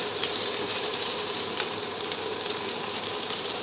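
Capsicum, paneer and vegetables sizzling in hot ghee in a wok as they are lightly fried, stirred with a silicone spatula that gives a few light clicks against the pan.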